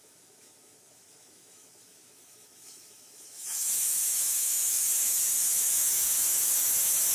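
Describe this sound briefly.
Pressure cooker whistle blowing.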